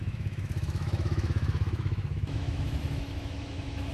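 A motor vehicle engine running close by: a low, rapidly pulsing rumble, loudest in the first two seconds. A steady hum joins about halfway through.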